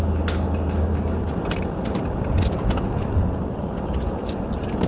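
Front brake caliper bolts being threaded in by hand: faint, scattered metallic clicks and handling noises at the caliper, over a low steady hum that stops about one and a half seconds in.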